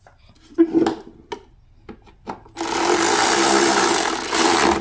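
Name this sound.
power driver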